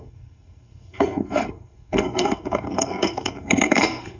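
Jewelry clinking and rattling: metal rings and beaded bracelets knocking together and on a plastic tray as they are handled. It comes in short bursts of clicks, with a longer run in the second half and a louder knock near the end.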